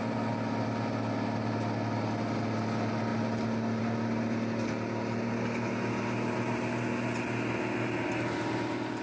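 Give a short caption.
Diesel engine of a Komatsu D155W underwater bulldozer running steadily.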